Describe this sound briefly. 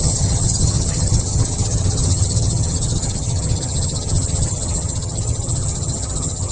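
Cicadas singing in a steady, high-pitched chorus.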